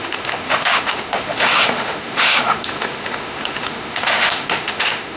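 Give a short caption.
Plastic Triamese twisty puzzle having its layers turned by hand: quick clusters of clacking turns and scraping, with short pauses between them.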